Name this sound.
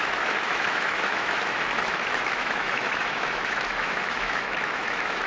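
audience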